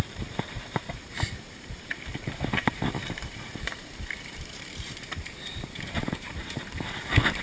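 Mountain bike rolling over a rough dirt singletrack: irregular knocks and rattles as the bike and camera jolt over bumps and roots, with one sharp knock just after the start.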